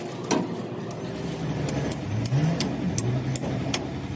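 A vehicle engine running, with short revs a few times, under scattered sharp metallic clinks from tools on a truck wheel hub. The loudest clink comes about half a second in.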